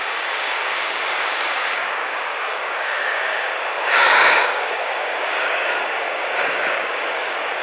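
Steady rush of a river's flowing water. About four seconds in there is one brief, louder whoosh as the camera is swung quickly.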